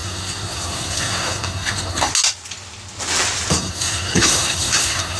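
Nylon Condor Recon chest rig being adjusted on the body: rustling handling noise with one sharp click a little over two seconds in, over a steady low hum.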